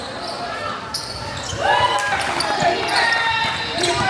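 A basketball bouncing on an indoor court during a game, with voices from players and spectators around it.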